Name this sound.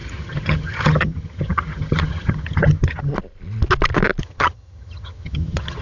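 surf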